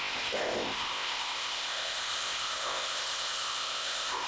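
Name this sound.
hiss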